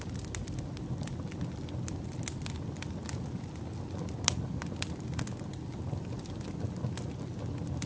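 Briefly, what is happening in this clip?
Firewood burning in a campfire: a steady low rushing hiss with irregular sharp crackles and pops throughout.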